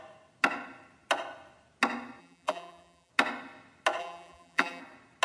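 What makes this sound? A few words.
clock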